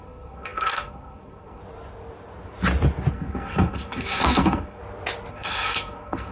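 Handling noises: a string of clicks, knocks and short rustling scrapes, the loudest about halfway through.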